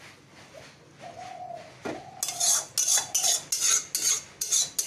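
A metal spatula scraping the last of the curry out of a kadai into a serving bowl: a knock about two seconds in, then a quick run of scrapes, about three a second.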